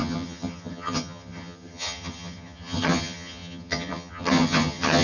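Knocks and clanks of a hospital bed's metal frame and headboard as the frame is lifted and fitted into the headboard's brackets: a scatter of sharp knocks, the loudest in a quick cluster near the end.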